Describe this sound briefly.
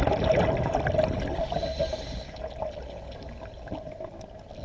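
Scuba diver breathing through a regulator underwater.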